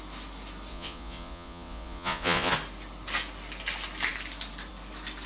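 Hard parts clinking and knocking as they are handled, with a quick cluster of louder clacks about two seconds in and scattered lighter clicks.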